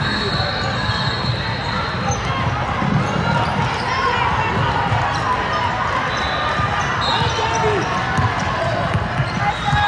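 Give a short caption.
Indoor basketball game sounds: the ball bouncing on a hardwood court, many short sneaker squeaks, and players and spectators calling out, all over the ring of a large hall.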